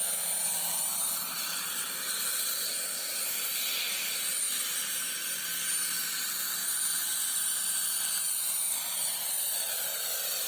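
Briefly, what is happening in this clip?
Jakadofsky model turbine in a scale RC helicopter running steadily in flight: a high, steady turbine whine over rotor and exhaust noise. The lower tones sweep up and down slowly as the helicopter flies nearer and farther.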